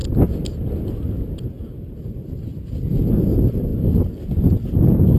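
Wind buffeting the microphone in a low, uneven rumble, with footsteps through dry meadow grass.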